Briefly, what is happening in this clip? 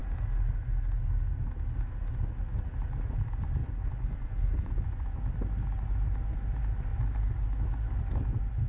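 Vintage open trials car driving over a rough dirt track: a steady low rumble of engine and wind buffeting on the microphone, with a thin steady whine above it.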